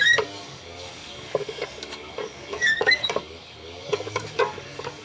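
Hand-lever tortilla press being worked: knocks of the lever and plate, with squeaky creaks from the hinge twice, about half a second and three seconds in.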